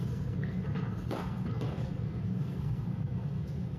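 Paper towel rustling as a long sheet is spread over strawberries on a countertop, with a few brief crinkles, the strongest about one and a half seconds in. A steady low hum runs underneath.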